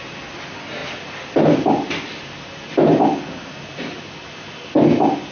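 Three sharp knocks against a writing board as a square is drawn on it, each followed by a softer second knock about a third of a second later.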